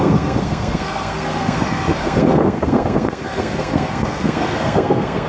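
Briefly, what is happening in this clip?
Steady engine drone from a large container ship moving past at low speed. Wind buffets the microphone in gusts.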